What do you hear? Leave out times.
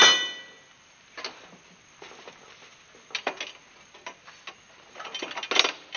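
Metal clanks and knocks from a Harbor Freight manual tire changer as a tire is set on it and its bead-breaker lever is worked.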